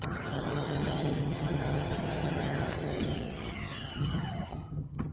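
SunJoe electric pressure washer's motor starting with a rising whine and running with the hiss of its foam cannon spraying soap. About two and a half seconds in it cuts off and winds down with a falling whine.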